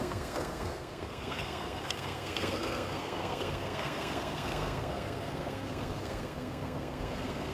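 Motorboat running at speed through choppy water: a steady engine drone under the hiss and slap of spray and waves, with wind noise on the microphone.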